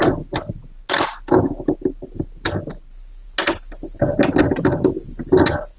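Irregular clicks and light taps of a 5 mm Allen key working the mount bolts on a plastic antenna mount as they are snugged down.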